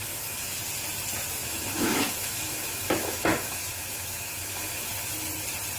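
Yellow plastic spice box being handled and opened on the counter: a short rattle about two seconds in, then two sharp plastic clicks, over a steady hiss.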